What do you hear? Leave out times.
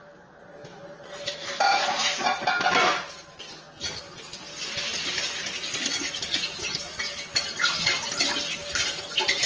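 Tap water running at a kitchen sink while leafy greens are rinsed by hand, with small clinks of dishes throughout.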